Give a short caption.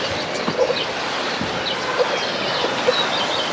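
Small birds chirping.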